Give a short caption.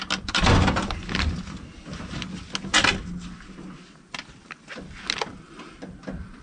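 Rusted, crumbling cylinder head gasket being peeled off a cast-iron engine block by gloved hands: irregular scraping, rustling and clinking of thin metal on metal.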